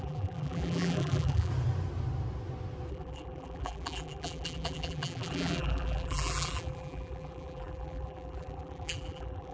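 Stick arc welder crackling and spitting in short runs as a steel mount for a bump stopper is welded on, with the loudest sputtering burst about six seconds in, over a steady faint hum.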